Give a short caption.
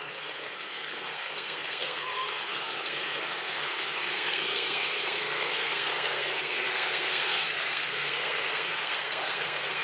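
Insect chorus.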